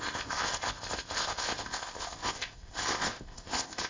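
Clear plastic bag crinkling and rustling in irregular crackles as a resin model part is worked out of it, with a couple of sharp taps about three and four seconds in.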